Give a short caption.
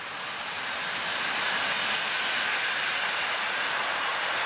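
Freight train approaching and passing.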